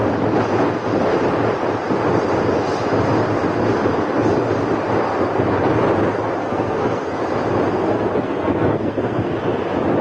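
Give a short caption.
Boeing 787 Dreamliner's Rolls-Royce Trent 1000 jet engines running at taxi power as the airliner rolls past close by.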